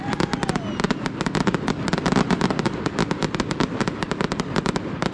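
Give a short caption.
Fireworks display.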